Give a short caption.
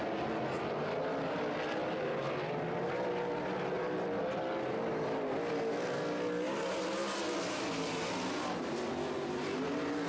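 Winged sprint cars' V8 engines running hard around a dirt oval, their pitch rising and falling as they go through the turns and down the straights.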